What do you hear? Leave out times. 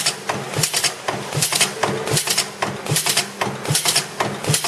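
Hydraulic J-nail staple forming machine running: a steady hydraulic-unit hum under rapid, evenly spaced clacking strokes as it forms staples from a steel strip.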